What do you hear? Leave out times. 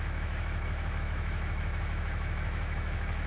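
Birds chirping.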